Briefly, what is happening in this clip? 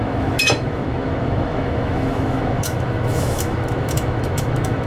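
Chef's knife tapping and knocking on a thick plastic cutting board in irregular single cuts while ginger and an eggplant are cut, over a steady hum.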